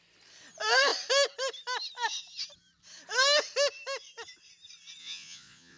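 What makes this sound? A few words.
laughter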